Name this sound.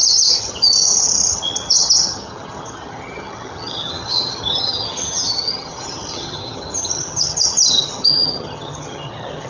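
bird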